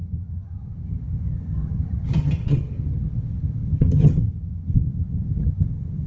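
Corsair HX1200 power supply being taken apart by hand: low bumping and scraping of its metal casing and circuit board against the desk, with a few sharper clunks about two and a half and four seconds in.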